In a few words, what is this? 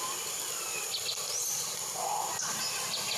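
bird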